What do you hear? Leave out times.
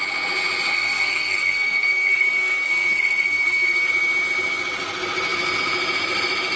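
Titan bandsaw running with a newly fitted blade, cutting through a wooden board with a steady high whine.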